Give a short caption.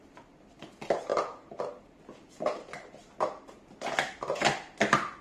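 Plastic speed-stacking cups clicking and clattering in rapid bursts as they are stacked up into pyramids and swept back down during a sport stacking cycle, with short pauses between bursts.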